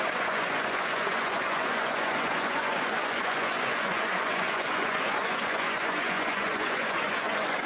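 Theatre audience and cast applauding: dense, steady clapping that holds at one level throughout.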